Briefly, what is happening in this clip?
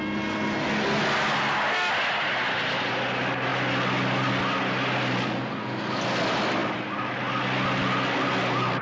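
A police siren pulsing rapidly over cars driven hard.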